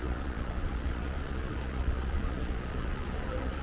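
Steady city traffic noise, a continuous low rumble of cars and trucks on a busy road.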